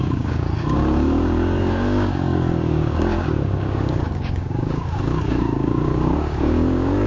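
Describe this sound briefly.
Honda CRF110 pit bike's small single-cylinder four-stroke engine being ridden hard, its revs rising and falling constantly with the throttle.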